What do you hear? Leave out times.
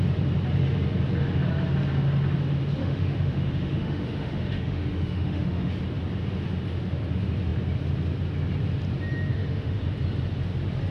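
Steady low drone of an old ferry's engines, a vessel from around the late 1970s or early 1980s, heard on board while it is underway.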